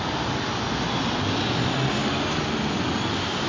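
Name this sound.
road traffic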